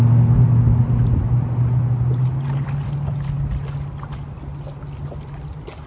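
Electric trolling motor on a bass boat's bow humming steadily, then fading away over the first few seconds as it eases off.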